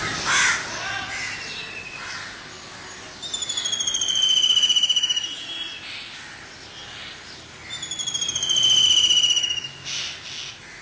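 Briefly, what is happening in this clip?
White-throated kingfisher calling.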